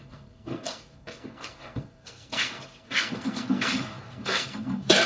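Irregular footsteps, scuffs and knocks of people walking across the floor, sparse at first and getting louder and busier about halfway through.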